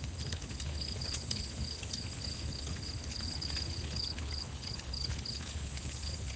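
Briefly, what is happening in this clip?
Night ambience: a cricket chirping in a steady pulsed trill over a high insect drone, with scattered sharp clicks and a low steady rumble.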